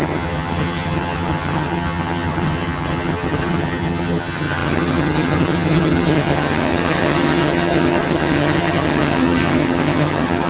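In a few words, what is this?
streetcar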